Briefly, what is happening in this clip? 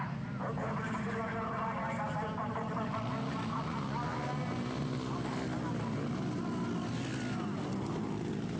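Several motocross dirt bike engines revving up and down as the bikes race around a dirt grasstrack circuit, their pitch repeatedly climbing and falling.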